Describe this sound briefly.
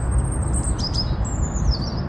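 Small songbirds chirping and singing, many short high-pitched calls and trills overlapping, over a steady low background rumble.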